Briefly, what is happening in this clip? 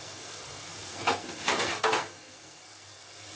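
Small bitter gourd pieces and onion sizzling steadily in a non-stick kadai just after a quarter glass of water has been added, with short scrapes and knocks of utensils on the pan a few times.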